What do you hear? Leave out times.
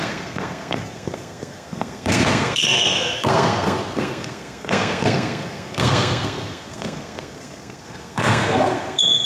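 Basketball bouncing on a hardwood gym floor during dribbling and passing.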